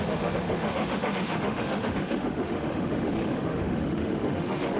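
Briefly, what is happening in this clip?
LMS Jubilee class steam locomotive working hard with a rapid, loud exhaust beat, its carriages' wheels clattering over the rails.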